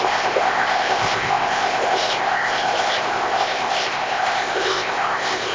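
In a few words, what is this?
freight train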